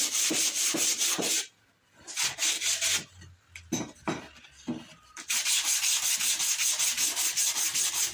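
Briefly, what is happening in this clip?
Wooden cutting board being sanded by hand with sandpaper: quick back-and-forth rasping strokes, stopping briefly a few times.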